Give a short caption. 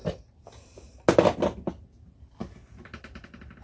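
Small food chopper mincing celery.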